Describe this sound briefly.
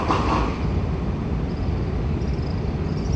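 EMU500 electric commuter train standing at the platform.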